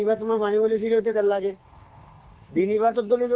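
Crickets chirping in a steady, unbroken high trill under a man's voice, which pauses for about a second in the middle.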